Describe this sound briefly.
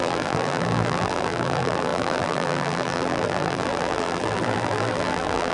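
Steady rushing of a river running high and fast in flood, with a low, uneven rumble underneath.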